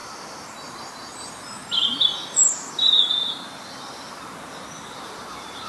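Birds calling outdoors: faint high chirps over a light background hiss, with a few louder short high calls about one and a half to three seconds in.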